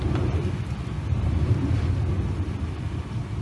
Old window gusty wind
A recording of wind and rain at an old window. The wind is gusty and is whistling through the gaps. Could create a a great creepy background atmosphere.
spooky-atmosphere, old-window, wind, windy, creepy-vibe, winter, gust, whistling-wind, weather, gusts, cold, isolated, gale, bleak, storm